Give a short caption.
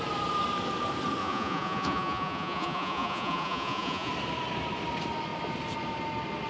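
Fire engine siren sounding as one long, slowly falling tone, over the noise of city street traffic.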